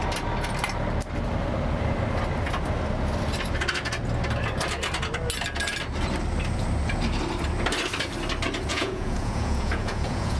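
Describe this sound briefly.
Heavy-duty wrecker truck's diesel engine running as the truck moves slowly past.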